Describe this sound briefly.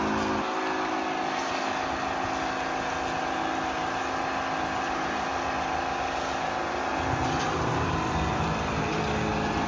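Pressure washer running: a steady motor and pump hum under the hiss of water spraying from the lance.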